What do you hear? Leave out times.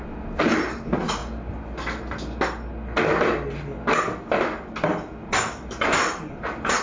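Paint rollers with metal handles being dropped one by one into a plastic crate.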